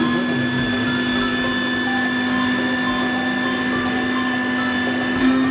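Electric meat grinder starting up, its motor rising quickly to a steady pitch and then running evenly as it grinds boiled beef and spices pushed down the feed tube.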